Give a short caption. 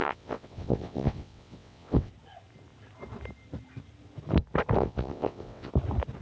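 Handling noise from a hand-held phone being carried about.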